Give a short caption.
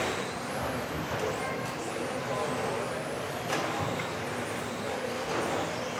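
Radio-controlled electric touring cars racing on an indoor track: their motors whine up in pitch again and again as they accelerate, over a steady wash of car noise echoing in the hall.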